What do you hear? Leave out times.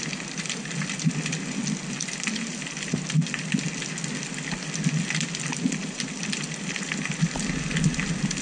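Underwater ambience picked up by a camera: a faint steady hiss with scattered sharp clicks and crackles.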